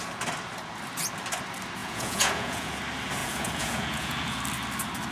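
Road traffic noise: a steady rumble of vehicles that grows a little fuller partway through, with a few light knocks in the first half.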